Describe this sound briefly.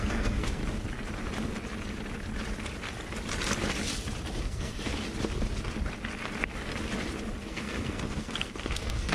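Wind rushing over a helmet-mounted GoPro's microphone and mountain bike tyres rumbling along a dirt trail at speed, with a few sharp knocks from the bike.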